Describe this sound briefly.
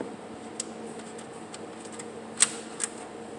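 Scattered metallic clicks and clinks from hands unscrewing and working loose the power supply in a Dell Optiplex 755's steel chassis, over a steady low hum.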